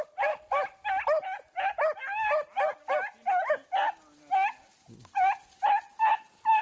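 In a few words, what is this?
beagle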